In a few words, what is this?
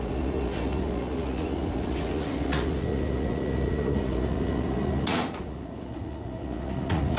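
toilet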